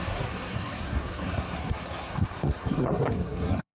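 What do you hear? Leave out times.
Engine running steadily.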